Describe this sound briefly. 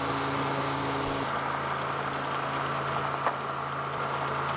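Detroit Diesel engine running steadily, powering a sawmill's circular saw and carriage.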